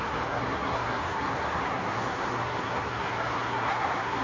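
Steady rumble and hiss of a 1926 Peter Witt streetcar as it slowly rotates on a turntable, with a low hum underneath and no sharp knocks.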